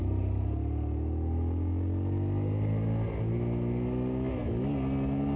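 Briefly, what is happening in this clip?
Bajaj Pulsar 125's single-cylinder engine accelerating hard from a standstill through the gears, its pitch climbing and dropping back at each upshift.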